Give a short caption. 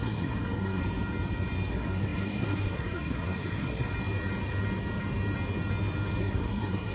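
Covered grain hopper cars of a Norfolk Southern freight train rolling past over a grade crossing: a loud, steady rumble of steel wheels on rail, with a few steady high ringing tones held over it.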